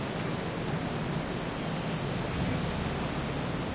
Bunyi no.9 petir hujan outdoor
field-recording, lightning, nature, rain, thunder, weather